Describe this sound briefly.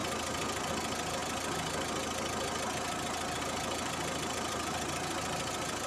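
Volkswagen Voyage car engine idling steadily, with an even, unchanging running sound.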